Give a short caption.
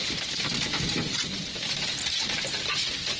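Rain pattering on the vehicle.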